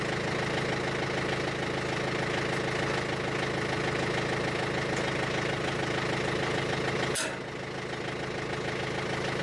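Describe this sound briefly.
Tractor engine idling steadily at an even note.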